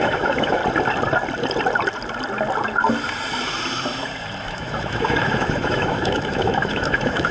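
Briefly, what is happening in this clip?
Scuba diver breathing through a regulator underwater: a short hiss on each inhale.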